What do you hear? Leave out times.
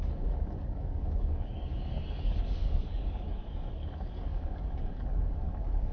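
Low steady rumble of a 2018 Subaru Forester driving slowly over snowy pavement, heard from inside the cabin.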